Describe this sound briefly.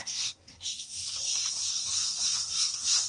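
A round blending brush rubbed in circles over white cardstock to blend ink into a sky, giving a soft scratchy swish.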